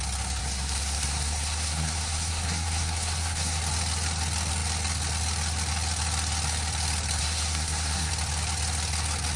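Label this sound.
aircraft engine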